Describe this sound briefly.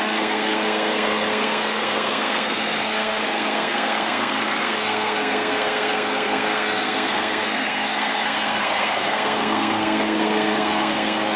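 CS300 concrete scarifier running, its electric motor driving the cutter drum as it strips an epoxy coating off a concrete floor: a loud, steady, dense grinding noise with a hum that wavers a little in pitch.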